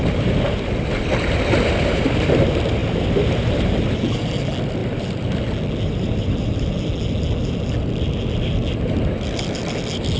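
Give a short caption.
Wind rumbling on the microphone over seawater lapping against jetty rocks, a steady noisy wash.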